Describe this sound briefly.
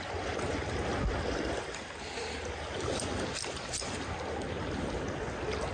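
Small waves lapping and trickling against shoreline rocks, faint and steady, with scattered light clicks and taps.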